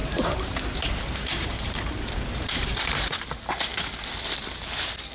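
Rustling with a quick, irregular run of light clicks and knocks as clusters of small fruit and their stems are handled and dropped into a woven wicker basket; the sharpest knock comes about two and a half seconds in.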